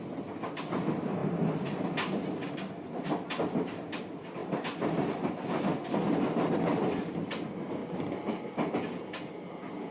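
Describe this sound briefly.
Running sound of a JR Kyushu 303 series electric train heard inside its motor car, with wheels clicking over rail joints.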